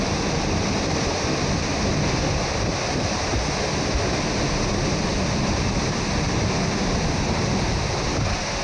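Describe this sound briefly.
Steady roar of Seljalandsfoss waterfall close by, its water crashing into the plunge pool, with gusts of wind and spray buffeting the microphone.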